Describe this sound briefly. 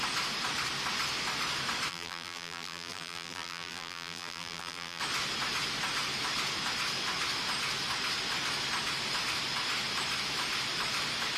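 A 1050 high-speed UV varnish coating machine running at production speed, feeding printed sheets through. It makes a loud, steady mechanical clatter over a constant hum.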